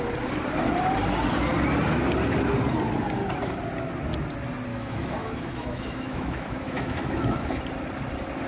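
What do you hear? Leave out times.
Garbage truck's diesel engine running.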